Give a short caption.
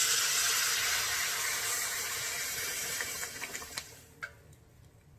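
Water poured into a hot pan of fried vegetables and roasted oats.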